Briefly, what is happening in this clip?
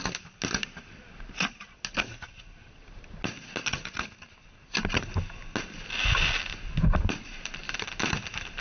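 Hand-lit firework shells firing from ground mortar racks: an irregular, rapid series of sharp reports, with hissing between them.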